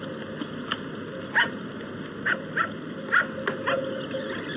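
Portable tape recorder being worked before playback: about four short squeaky chirps over faint hiss, then a sharp click of a control key about three-quarters of the way through.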